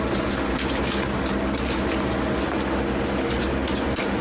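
A deck of oracle cards being shuffled by hand: a faint run of soft, irregular card clicks and flicks.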